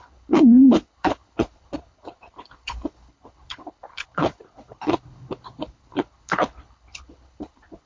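Close-miked chewing and wet mouth sounds while eating bakso meatball soup: a run of short smacks and clicks, with a short hummed 'mm' about half a second in. A metal spoon taps and scrapes in the plastic bowl.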